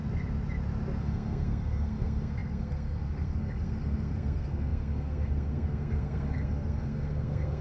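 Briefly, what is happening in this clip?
Steady low rumble of a vehicle in motion, loud and even throughout.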